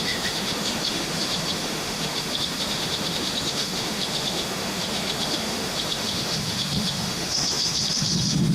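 A small bird calling in rapid strings of short, high chirps, several quick bouts with brief gaps. A low rumble rises near the end.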